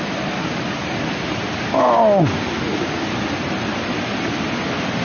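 Steady rush of water from a waterfall and its stream. About one and a half seconds in, one short loud call cuts across it, its pitch sliding steeply down.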